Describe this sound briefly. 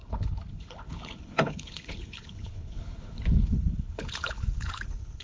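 Small splashes and water sloshing at a kayak's side as a small hooked bream is drawn across the surface to the boat, with light knocks and handling noise on the hull.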